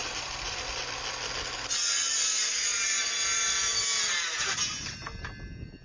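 Cordless circular saw started and cutting along a wooden board. The cut gets louder about one and a half seconds in, then the blade winds down about four and a half seconds in, followed by a few light knocks.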